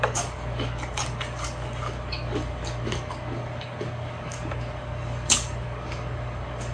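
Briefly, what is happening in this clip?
Close-up eating of shrimp ceviche on crisp corn tostadas: crunching bites, wet chewing and lip smacking.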